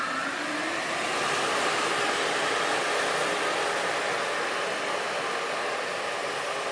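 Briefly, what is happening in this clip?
Amtrak Acela Express power car pulling away under power.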